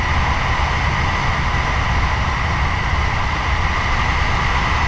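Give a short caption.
Wind buffeting the microphone and tyres rolling on asphalt as a mountain bike coasts fast downhill: a steady rush with a heavy low rumble that swells and eases.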